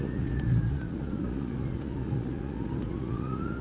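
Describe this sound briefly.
Emergency vehicle siren wailing.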